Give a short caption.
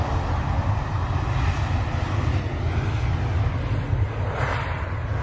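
Jet airliner engines running at taxi power, a steady rushing whine that swells and fades.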